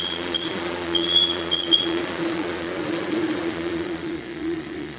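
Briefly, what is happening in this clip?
Ride-on miniature live-steam train running on its track. A steady hum carries through, broken by intermittent high-pitched squeals and a few clicks.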